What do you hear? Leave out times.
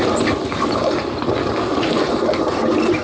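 Motorcycle on a rough dirt track.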